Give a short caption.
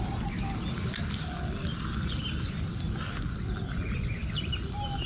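Outdoor ambience.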